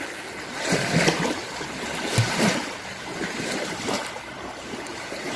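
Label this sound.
lake waves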